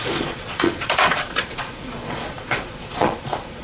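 Books being pulled from a tightly packed shelf: a string of short knocks, scrapes and rustles of books against each other and the wooden shelf, the sharpest knock about a second in.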